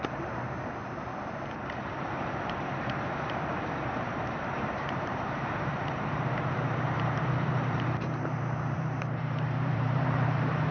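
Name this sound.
traffic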